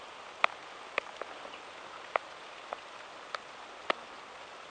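Rain falling: a faint steady hiss, with about seven sharp, irregular taps of single drops striking close by.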